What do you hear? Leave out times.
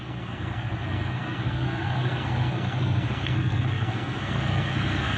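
Diesel locomotive approaching at the head of a container freight train, its low engine hum and the rolling noise of the train growing steadily louder until it is alongside.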